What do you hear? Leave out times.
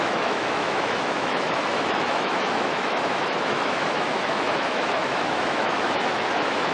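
Big whitewater river rapids rushing, a loud, steady, unbroken noise of churning water.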